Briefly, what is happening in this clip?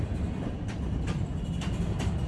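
Freight cars rolling past at close range: a steady rumble of steel wheels on rail, with sharp clacks as the wheels cross rail joints.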